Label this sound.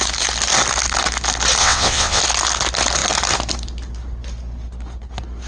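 card pack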